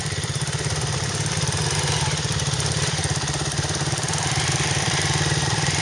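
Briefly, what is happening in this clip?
Dirt bike engine running steadily with a fast, even beat and no revving.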